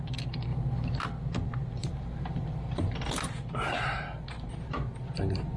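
Pliers clicking and tapping against the metal A/C expansion valve and its fittings as it is worked loose, with a short scraping rub about four seconds in, over a steady low hum.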